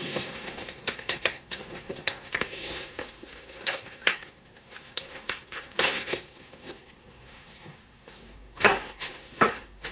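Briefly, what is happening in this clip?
Cardboard boxes and bubble-wrapped parts being handled inside a shipping carton: irregular rustling, crinkling and light taps.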